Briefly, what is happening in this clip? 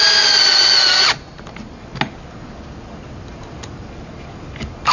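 Power drill with a Phillips bit driving screws.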